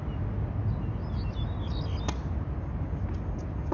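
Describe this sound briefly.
Tennis rally on a hard court: sharp pops of the racket striking the ball.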